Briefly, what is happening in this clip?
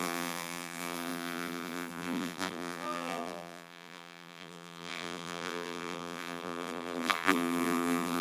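Skateboard wheels rolling over rough tarmac with a steady grinding rumble.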